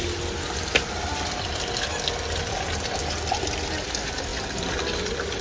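Water trickling and splashing steadily in a small garden water feature, with a short bird chirp at the start.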